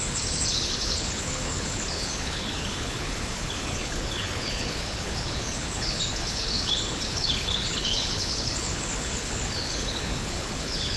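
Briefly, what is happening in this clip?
Small birds chirping and trilling over a steady outdoor background hiss.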